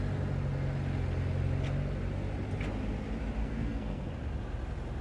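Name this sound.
car engine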